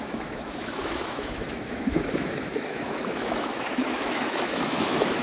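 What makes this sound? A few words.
waves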